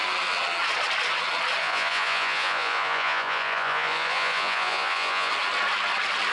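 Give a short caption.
Snowmobile running at a steady cruise across snow: a constant engine drone with a low hum that sags and recovers slightly in pitch, over the rushing noise of the track.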